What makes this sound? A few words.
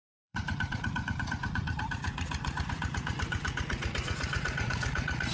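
tractor engine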